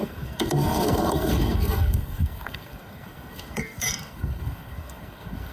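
Metal ladle scooping boiled chestnuts out of a pot of water and into an enamel bowl: ringing clinks of the ladle against the pot, water sloshing and dripping as the chestnuts are lifted out, then two sharp clinks about three and a half seconds in.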